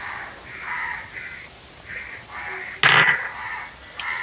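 Short, repeated bird calls, about two a second, in the background. A single sharp clink about three seconds in is the loudest sound.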